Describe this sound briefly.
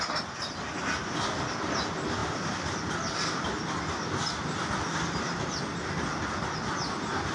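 Long freight train of hopper wagons rolling past close by on a short steel girder bridge: a steady, loud rumble and clatter of wheels over the rails. Short, high-pitched wheel squeals come and go throughout.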